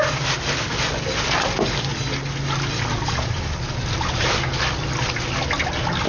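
Water trickling and splashing, with a few short knocks over a low steady hum.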